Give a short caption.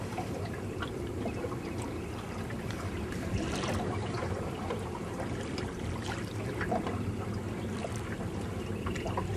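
Water trickling and lapping along the hull of a wooden Welsford Pathfinder sailboat moving slowly through the water in a light breeze, at about 2 knots.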